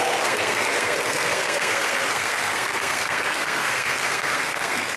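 Large audience applauding, a dense, steady clapping that thins out slightly near the end.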